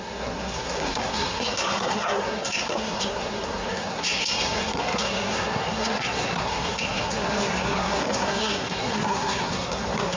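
Tennis rackets striking the ball and the ball bouncing on a hard court, sharp pops about once a second, over a steady murmur of a stadium crowd.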